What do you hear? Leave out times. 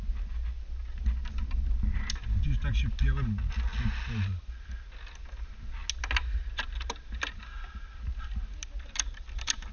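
Scattered knocks and clicks of climbing a wooden ladder: hands and shoes on the rungs and the safety lanyard's metal hardware, over a constant low handling rumble on the body-worn camera's microphone.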